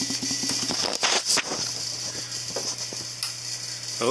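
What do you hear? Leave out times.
Trane XV90 gas furnace with its door interlock switch being worked by hand: a short, fast, even rattle.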